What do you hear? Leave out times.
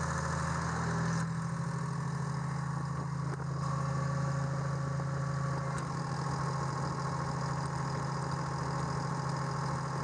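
Detroit Diesel 6V53 two-stroke V6 diesel engine running.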